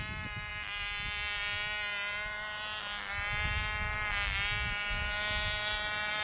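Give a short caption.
Small 1/2A-size model airplane engine buzzing at high revs in flight, its pitch wavering as the plane moves about, with gusts of wind buffeting the microphone.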